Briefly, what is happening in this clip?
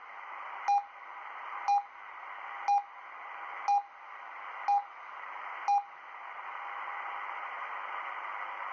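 RWM time signal on 9996 kHz shortwave from a Degen DE1103 receiver's speaker.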